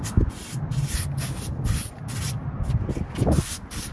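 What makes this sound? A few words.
rake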